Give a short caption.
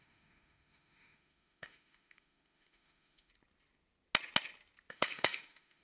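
Pistol shots fired in quick pairs, in several strings with pauses between, from a shooter moving through a practical-shooting course.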